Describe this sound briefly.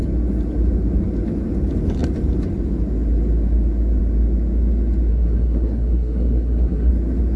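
Steady low rumble of a vehicle driving along a rough rural road, engine and road noise, with a few short knocks scattered through it.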